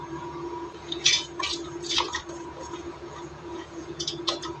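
Soaked, drained chana dal tipped from a plastic strainer into a steel mixer-grinder jar: a few short, wet, squishy spills of the lentils into the jar, over a faint steady hum.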